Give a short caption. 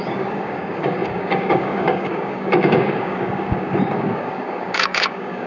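Camera shutter clicks.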